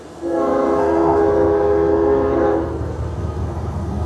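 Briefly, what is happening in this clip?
Freight train locomotive's air horn sounding three blasts, long, short and long, the last falling in pitch as it passes, over the low drone of the engine.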